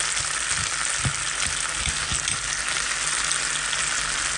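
T-bone steaks glazed with barbecue sauce sizzling in an oiled ridged grill pan: a steady frying hiss with a few sharp pops scattered through it.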